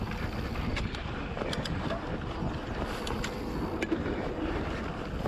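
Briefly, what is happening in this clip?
Mountain bike riding down a dirt singletrack: knobby tyres rolling over the dirt with the bike rattling, a steady hum, and occasional knocks over bumps.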